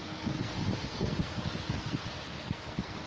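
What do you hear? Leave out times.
Wind buffeting the microphone in irregular gusts over the steady, rain-like splashing hiss of paddlewheel aerators churning a shrimp pond.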